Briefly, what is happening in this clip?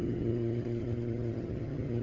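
Turbocharged Suzuki Hayabusa inline-four engine and exhaust running loud while the motorcycle is ridden. Its steady note steps up and down in pitch several times as speed and throttle change.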